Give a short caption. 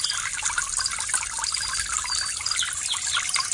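Forest ambience: a stream trickling, with many short, high chirps of small birds over it.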